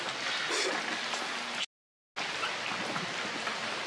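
Steady patter of rain with scattered drips, broken by one brief, loud burst of noise about a second in. The sound cuts out completely for half a second just before the two-second mark.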